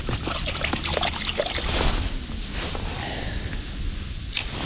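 Water splashing and trickling as a mud-covered spinning reel handle is rinsed in the river, with scattered small clicks and one sharp click about four seconds in.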